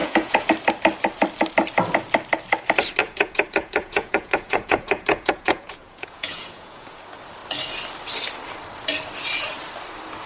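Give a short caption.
Sliced onions and bison meat frying in a hot kazan.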